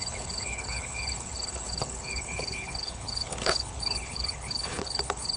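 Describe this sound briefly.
Crickets chirping steadily.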